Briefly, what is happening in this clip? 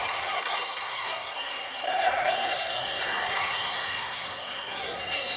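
Basketball being dribbled and sneakers squeaking in short sharp squeals on a hardwood gym floor, with indistinct voices echoing around a large hall.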